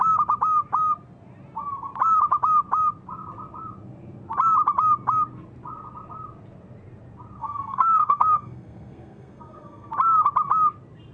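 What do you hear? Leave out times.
Zebra dove (perkutut) cooing.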